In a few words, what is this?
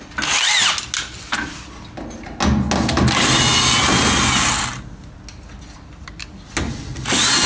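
cordless drill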